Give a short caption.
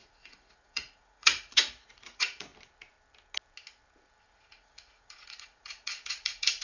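Wooden parts and metal fittings of a handmade plywood drill stand knocking and clicking as a curved wooden feed lever is fitted to it by hand. Scattered sharp clicks.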